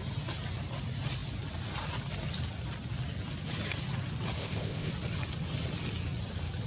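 Wind buffeting the microphone: a steady low rumble with a hiss above it and a few faint ticks.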